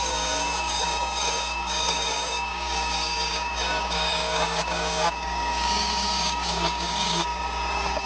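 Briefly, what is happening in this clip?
Wood lathe running with a steady whine while a turning tool cuts a spinning aromatic cedar spindle: a continuous scraping hiss that swells and fades as the tool is worked along the wood.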